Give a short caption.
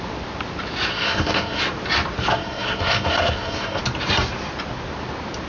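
Small knife paring shavings off the wooden tenon of a walking-stick shank: irregular short scrapes and clicks.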